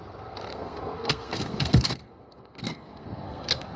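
Second-row seat of a Chevrolet Tahoe being folded and tumbled forward: a run of latch clicks and rattles, with a heavy thump about two seconds in, then a couple of single clicks.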